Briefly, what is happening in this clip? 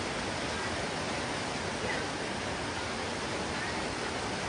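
Heavy tropical rain pouring down steadily, an even unbroken hiss of water.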